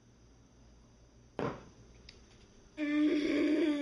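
A sudden thump about one and a half seconds in, then a person lets out a long vocal sound held at one steady pitch for over a second, right after drinking from the glass.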